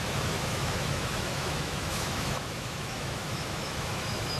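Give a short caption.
Steady, loud rushing noise with no clear rhythm or pitch, briefly dipping a few times where the picture cuts, with a few faint high chirps over it.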